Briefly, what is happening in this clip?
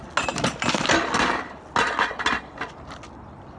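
Skateboard coming off a homemade metal-pipe grind rail in a failed grind attempt.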